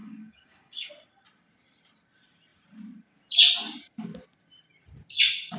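Alexandrine parakeets calling: a short squawk about a second in, then two loud, harsh squawks of about half a second each, a couple of seconds apart.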